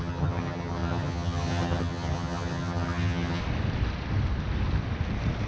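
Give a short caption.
Wind buffeting the microphone over choppy open-ocean water slapping against a boat's hull.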